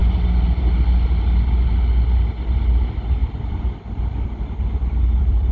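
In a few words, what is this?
diesel locomotive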